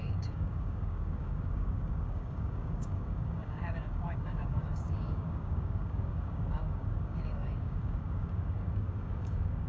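Steady, low road and engine noise of a moving car heard from inside the cabin.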